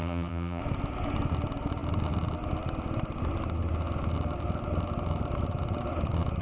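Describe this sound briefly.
ATV engine running steadily while riding, heard from on board the quad, its pitch drifting slightly up and down.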